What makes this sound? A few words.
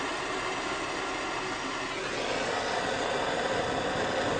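torch flame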